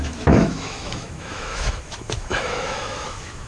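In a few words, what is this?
grunting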